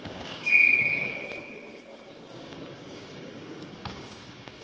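A single high-pitched ring comes in sharply about half a second in and fades out over about a second. A few faint knocks follow over the low murmur of a large hall.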